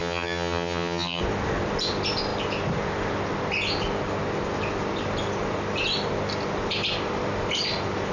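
Short, high bird chirps at irregular intervals, over a steady low hum.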